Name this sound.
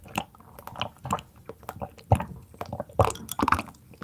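chewing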